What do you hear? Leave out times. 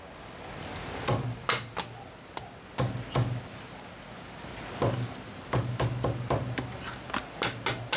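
Meat cleaver chopping through a cooked chicken on a thick round wooden chopping block: a long series of sharp, irregular chops, often several in quick succession, each landing with a dull thud of the block.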